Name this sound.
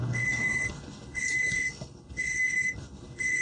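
microwave oven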